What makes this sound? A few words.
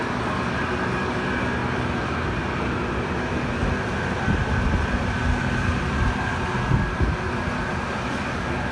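machinery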